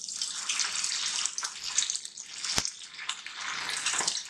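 Hot oil sizzling and bubbling hard as stuffed sabudana vadas (sago and paneer fritters) go in to deep-fry. A single sharp click comes about three seconds in.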